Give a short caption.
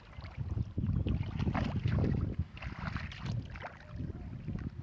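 Muddy water splashing and sloshing in a shallow ditch as it is scooped and thrown out with a bucket and worked by hand.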